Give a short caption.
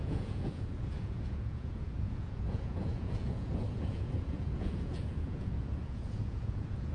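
Double-stack intermodal freight train's well cars rolling past, a steady rumble with the wheels clacking over rail joints.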